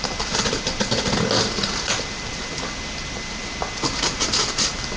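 A sealed cardboard case of trading-card boxes being opened by hand: scattered clicks and taps, a sharp snap about one and a half seconds in and another just after two seconds, then a quick run of clicks near the end.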